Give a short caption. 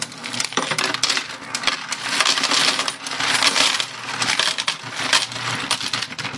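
A generous pour of mixed coins from a glass jar into the hopper of a Royal Sovereign FS-500 electric coin sorter: a dense, continuous clatter of coins striking and jostling in the hopper.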